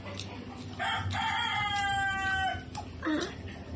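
A rooster crowing once, a long held call starting about a second in and lasting nearly two seconds, followed by a short lower call falling in pitch.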